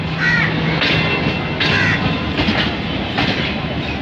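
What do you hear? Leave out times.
Passenger coaches of a passing express train rolling by, their wheels clacking over rail joints.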